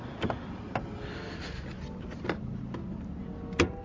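Car engine idling steadily, with a handful of sharp clicks or knocks over it, the loudest near the end.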